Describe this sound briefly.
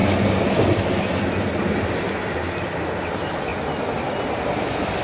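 MARC commuter train running away down the tracks.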